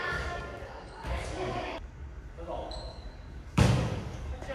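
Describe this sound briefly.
Volleyball being struck by hands: a few sharp slaps.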